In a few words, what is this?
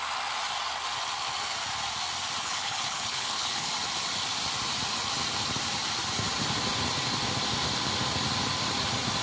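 RC car motor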